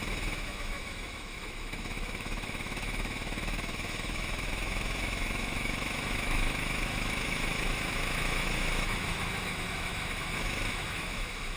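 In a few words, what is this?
kart engine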